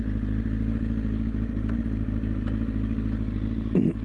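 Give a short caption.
Motorcycle engine running steadily at low speed.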